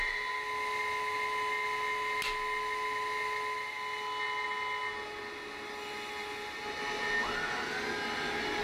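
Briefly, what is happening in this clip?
Bissell Powerglide Cordless upright vacuum cleaner running on carpet: a loud, steady motor whine.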